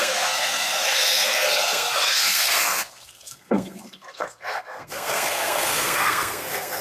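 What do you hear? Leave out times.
High-pressure spray wand hissing as it blasts water over a 6.7L Cummins cylinder head, washing machining shavings off after resurfacing.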